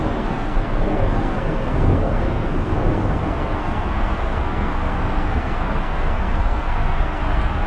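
Steady rushing of water and air on a water slide run, with a single short knock near the end.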